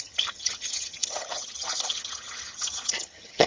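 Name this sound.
water spray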